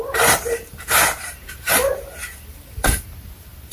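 A long-handled spade scraping and digging into dry, loose earth: several scraping strokes, then two sharp strikes of the blade about a second apart near the end.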